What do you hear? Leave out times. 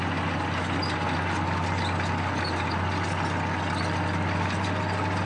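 Crawler bulldozer's diesel engine running steadily at constant speed.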